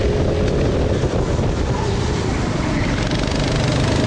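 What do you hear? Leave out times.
Go-kart engine running under steady throttle with a heavy low rumble.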